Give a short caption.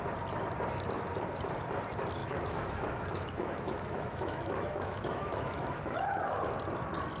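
Footsteps of a group walking on a paved street: a dense run of taps and clicks over a steady traffic hum.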